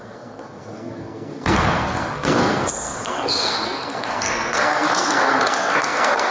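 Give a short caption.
Sports-hall ambience during table tennis play: scattered sharp clicks of ping-pong balls on bats and tables, with voices in the hall.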